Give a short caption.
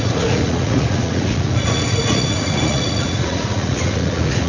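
Freight wagons loaded with eucalyptus logs rolling past, a steady low rumble. Their wheels squeal high against the rails in three spells.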